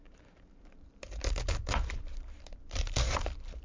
Sound effects > Objects / House appliances
cutting lettuce
Me cutting some romaine heart